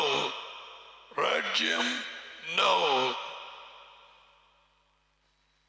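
A man's voice over a microphone making three short, drawn-out utterances, each falling in pitch, with a long echo trailing after each.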